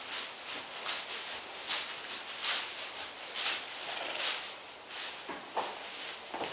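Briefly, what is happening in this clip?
A Clydesdale foal's hooves and a person's footsteps swishing and rustling through deep straw bedding, in quick irregular steps.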